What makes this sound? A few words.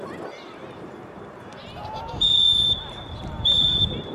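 whistle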